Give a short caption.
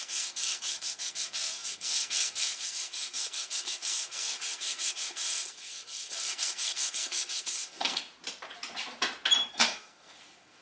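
Sandpaper rubbed by hand quickly back and forth over the wooden edge of a tabletop, a fast, even rasping hiss.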